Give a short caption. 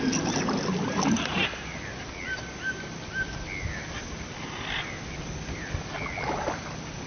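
Wild animal chorus over the lake at dusk.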